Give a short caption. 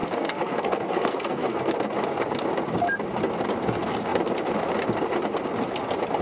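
Rain and small hail pelting down.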